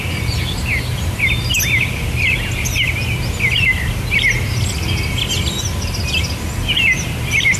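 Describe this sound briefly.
Woodland ambience: many small birds chirping in short calls.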